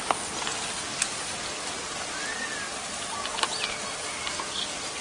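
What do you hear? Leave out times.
Pond-side outdoor ambience.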